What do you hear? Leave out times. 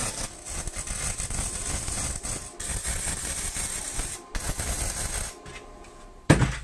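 MIG welding arc crackling as laser-cut steel plates are welded, in several runs with short breaks between.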